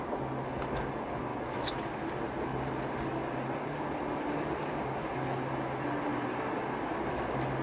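Steady car road and engine noise heard from inside the cabin while driving along an asphalt road, with a low hum that rises and falls and a couple of faint ticks about two seconds in.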